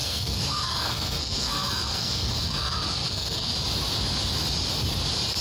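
A crow cawing three times, about a second apart, over a steady high-pitched hiss.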